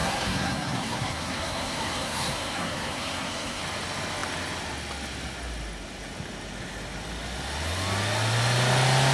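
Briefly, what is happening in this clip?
UAZ Patriot's engine revving under load as the SUV ploughs through deep snow up to its sills, pushing snow with its bumper.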